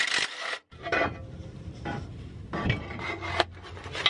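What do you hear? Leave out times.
Hand ratchet wrench clicking in quick runs as bolts under the car are worked loose, in bursts separated by short pauses.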